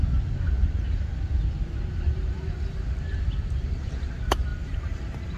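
Golf iron striking the ball on a short chip shot: a single crisp click about four and a half seconds in. A steady low wind rumble on the microphone runs underneath.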